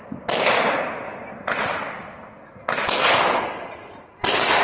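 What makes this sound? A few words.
fireworks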